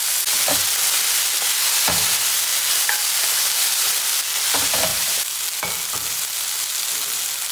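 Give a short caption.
Minced pork and eggplant sizzling in a nonstick frying pan as a wooden spatula stir-fries it, with a few knocks of the spatula against the pan.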